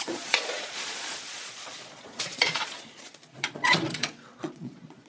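Plastic wrapping and packing rustling, with knocks and light clatter, as a new microwave oven and its parts are handled out of the box.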